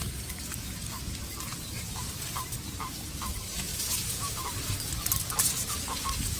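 Toads calling in shallow reedy water: short, clipped notes repeating two or three times a second over a low wind rumble, with a few brief rustles about three and a half and five seconds in.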